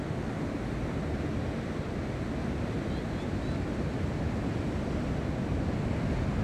頭城鎮外澳里, Yilan County - On the coast
On the coast, Sound of the waves, Very hot weather
Zoom H6+ Rode NT4